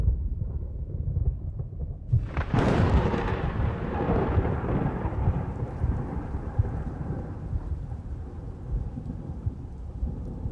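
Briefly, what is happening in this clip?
Thunder in a thunderstorm with rain falling: a low rumble throughout.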